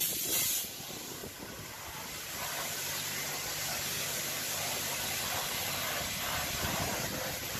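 High-pressure jet-wash lance spraying water onto a van's bodywork: a steady hiss, with a low hum joining in for a few seconds partway through.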